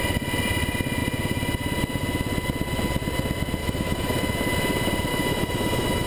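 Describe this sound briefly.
Helicopter in flight, heard from inside the cabin at the open door: a steady rotor rumble under a high turbine whine.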